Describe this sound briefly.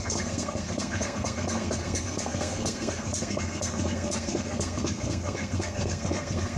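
Roper washing machine running, with a steady low motor hum.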